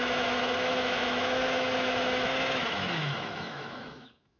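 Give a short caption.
Countertop blender pureeing boiled chickpeas and kiwi with chickpea cooking water. It is pulsed in four short bursts, with the motor pitch rising and falling each time.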